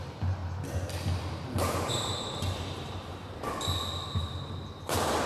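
Badminton rally on an indoor court: players' feet thump on the floor, shoes squeak sharply about two and four seconds in, and sharp hits of racket on shuttlecock, the loudest about five seconds in, echo in the hall.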